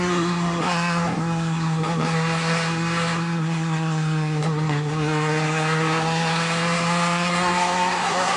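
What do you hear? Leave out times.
Lancia Fulvia HF F&M barchetta's narrow-angle V4 racing engine pulling hard through the gears on a hillclimb run.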